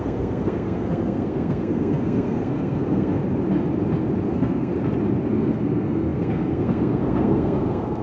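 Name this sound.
locomotive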